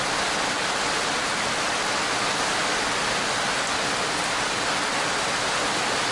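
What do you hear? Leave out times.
Steady rainfall, an even hiss that holds unchanged throughout.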